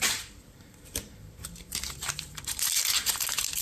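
Foil Pokémon TCG booster pack being handled and torn open by hand: a few small clicks at first, then a burst of crinkling and tearing of the wrapper in the last second or so.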